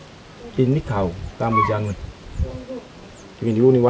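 A man's voice speaking in short phrases, with faint high chirps in the background.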